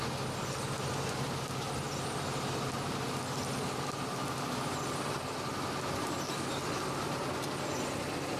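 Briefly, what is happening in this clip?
Kartar 4000 Crop Cruiser combine harvester running steadily while harvesting, its Ashok Leyland Hino diesel engine giving a continuous low drone.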